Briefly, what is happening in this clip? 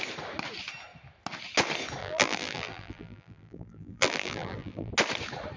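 Rapid gunfire from a competition shooter working through a stage.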